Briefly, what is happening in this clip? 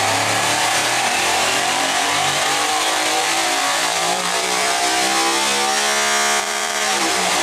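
Big-block drag-racing engine with no rods or pistons, spun by a Spintron electric motor to test its valvetrain. The mechanical noise is loud and rises steadily in pitch as the speed sweeps up to around 8,000 rpm.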